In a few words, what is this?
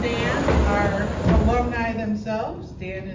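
ball drum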